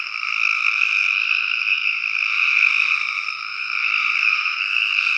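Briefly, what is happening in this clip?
Full chorus of Cope's gray treefrogs.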